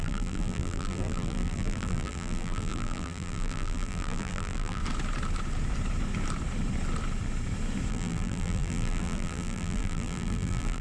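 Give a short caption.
Wind rushing over the microphone and mountain bike tyres rolling over a dirt trail on a descent, steady throughout, with small knocks from bumps and a faint steady high whine underneath.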